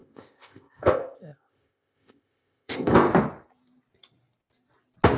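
Heavy wooden clunks and knocks as a low wooden sawhorse and a shoji screen frame are picked up, knocked together and set down: one about half a second in, a longer clatter about two and a half seconds in, and another near the end, with light knocks between.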